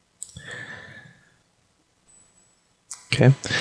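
A faint exhale close to the microphone about half a second in, starting with a soft click; otherwise near silence until a man says "okay" near the end.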